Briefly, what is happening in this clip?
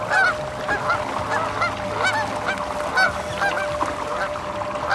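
A flock of geese honking, many short calls overlapping throughout, with a steady hum beneath them.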